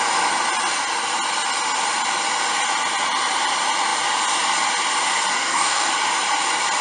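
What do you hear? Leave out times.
Steady hiss of a handheld yellow-cylinder MAP-gas torch burning, its flame heating a copper refrigerant line joint at an AC condenser's service valve.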